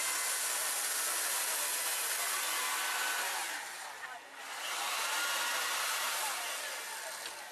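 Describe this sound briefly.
An ice carver's handheld electric power tool running against the ice sculpture, a steady whirring hiss.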